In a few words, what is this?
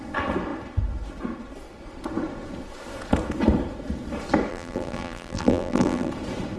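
climbing wall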